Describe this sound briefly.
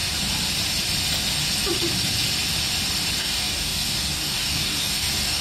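A large choir making a rainstorm with their hands: a steady rain-like hiss from many hands at once.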